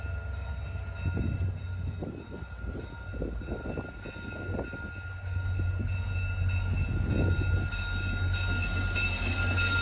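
VIA Rail EMD F40PH diesel locomotive approaching on an arriving passenger train: a steady low engine rumble with a steady high whine over it, growing louder about five and a half seconds in. Near the end a rushing hiss comes up as the train draws close.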